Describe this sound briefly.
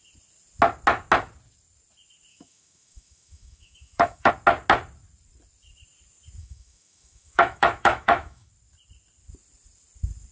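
Hammer blows on wood in quick groups of three to five sharp knocks.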